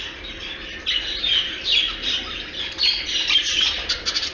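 A flock of show budgerigars chattering: a steady stream of short, overlapping calls and squawks.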